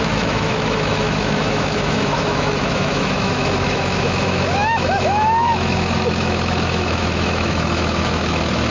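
Two tractor diesel engines, a Farmtrac 60 EPI and a Mahindra 575, running hard under full load as they pull against each other in a tug-of-war, the rear wheels spinning. The engine sound stays steady, with brief shouting about four and a half seconds in.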